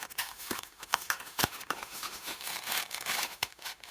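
A small cardboard blind box being opened by hand: its flaps bending and rubbing, and the wrapping inside crinkling, in a quick, uneven run of small crackles with a few sharper clicks.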